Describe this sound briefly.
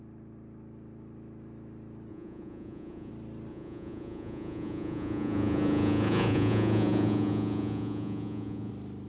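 Large adventure motorcycle riding past.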